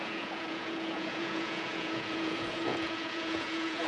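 Steady drone of a small propeller plane in flight, heard from inside the cockpit: an even rush with one constant hum.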